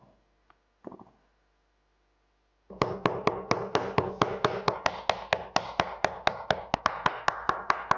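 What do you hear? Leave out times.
A starch-coated pork slice being pounded thin on a wooden cutting board.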